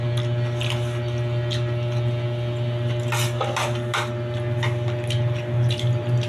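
Steady low electrical hum with a few faint steady tones, under scattered light crackles and clicks of raw cabbage leaves being torn and crunched. The crackles come most often around the middle.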